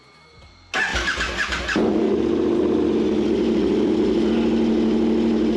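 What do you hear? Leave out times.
KTM 1290 Super Adventure S's V-twin engine, run with its silencer removed.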